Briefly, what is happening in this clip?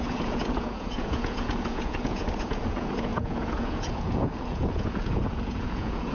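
Mountain bike riding a trail: wind buffeting the camera microphone as a continuous rumble, with the bike rattling and knocking over rough ground throughout.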